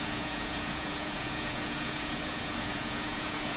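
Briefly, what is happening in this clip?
TIG welding arc laying a straight overlay bead.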